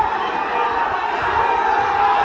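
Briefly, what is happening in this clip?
A large crowd of men shouting and cheering together, a steady din of many overlapping voices urging on a tug-of-war.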